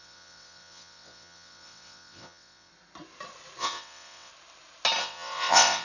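Aluminium cooking pot on a gas stove, its lid and utensils handled: a few light knocks, then about a second of loud metallic scraping and clatter near the end, over a faint steady hiss.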